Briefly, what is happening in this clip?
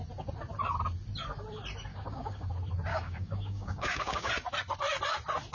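Chicken squawking and clucking in loud, harsh bursts.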